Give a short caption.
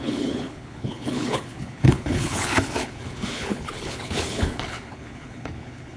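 Unboxing sounds: a cardboard shoe box handled and opened, with knocks, scrapes and rustling of packaging over a steady low hum.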